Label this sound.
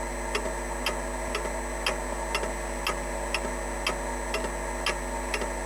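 clock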